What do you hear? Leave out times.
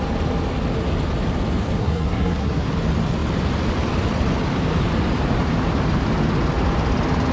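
Steady, loud motor noise with a few faint held tones that drift slightly in pitch, running without a break.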